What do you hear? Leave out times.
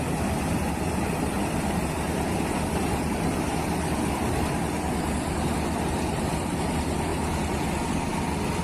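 Sonalika combine harvester running at work: its diesel engine and threshing machinery make a loud, steady mechanical din with a low hum underneath.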